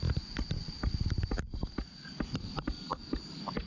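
Irregular knocks of a stone pounding the top of a bamboo pole to drive it into the ground, several strokes louder than the rest. A steady high insect drone runs underneath.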